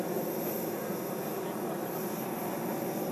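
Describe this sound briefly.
Jet noise from the twin AL-31FP turbofans of a Su-30MKM fighter flying overhead.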